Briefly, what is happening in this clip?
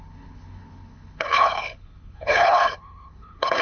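Kitchen utensil scraping against terracotta cookware as grated vegetables are pushed from a clay plate into a clay bowl.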